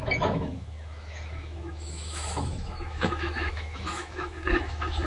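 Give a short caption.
Handling and movement noise.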